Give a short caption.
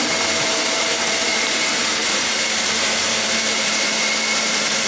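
ILIFE V5S robot vacuum running with a steady whir and a thin high whine.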